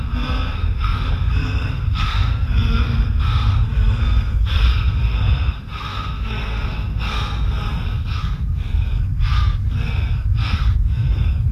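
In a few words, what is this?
breathing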